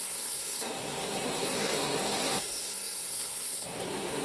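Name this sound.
medical laser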